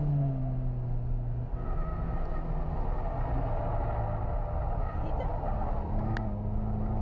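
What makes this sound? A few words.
car engine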